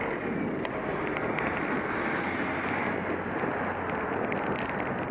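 Wind rushing over the microphone of a camera on a moving bicycle, with steady road noise from riding and a few small clicks.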